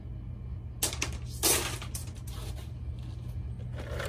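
Small stones knocking and clicking together as rocks are handled in a plastic tub: two sharp knocks about a second and one and a half seconds in, then a few lighter clicks, over a steady low hum.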